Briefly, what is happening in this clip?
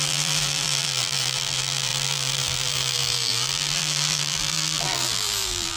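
Electric angle grinder with a sanding disc running steadily against a steel part.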